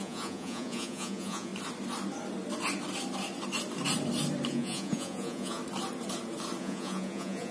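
Fingers scraping and rubbing dry crushed cumin and fennel seeds out of a stone mortar: faint, repeated short scratching strokes against the stone.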